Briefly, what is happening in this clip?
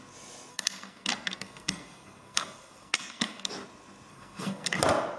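Irregular metallic clicks and clinks of a wrench and socket, with knocks of the plastic saw body on a wooden table, as the guide-bar nut of a small cordless mini chainsaw is given its final tightening.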